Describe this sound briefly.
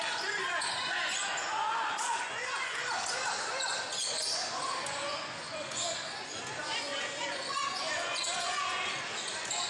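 Basketball bouncing on a hardwood gym floor during play, with a steady hubbub of many overlapping voices from spectators and players, ringing in a large hall.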